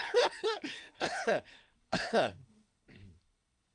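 A man laughing hard in a quick run of short pitched bursts that fades out about three seconds in.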